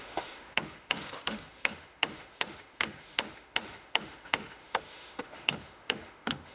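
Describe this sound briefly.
A small hammer tapping a car battery's terminal clamp down onto the battery post.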